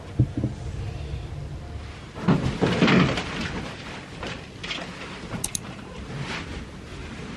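Duvet and bedding rustling as a bed is made. The loudest part is a rush of rustling a little after two seconds in, with a few soft knocks before it and two quick sharp clicks later.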